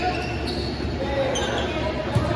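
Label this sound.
volleyball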